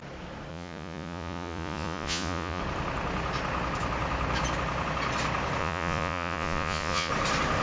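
Diesel trucks approaching slowly and growing louder. Short air-brake hisses come through, the loudest about two seconds in and fainter ones later. Just after the start, louder traffic noise cuts off abruptly.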